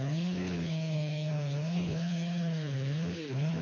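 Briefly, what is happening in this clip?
Stihl MS661 two-stroke chainsaw running at full throttle while cutting white fir. The engine note dips and recovers again and again as the bar loads in the cut.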